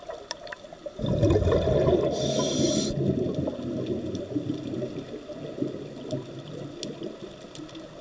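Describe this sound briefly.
Scuba diver's exhaled air bubbling and rumbling underwater, heard as three gurgling bursts of breath.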